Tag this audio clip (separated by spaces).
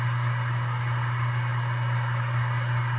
Retrocomputing SCSI2 SCSI PC Computers Datacenter Workstation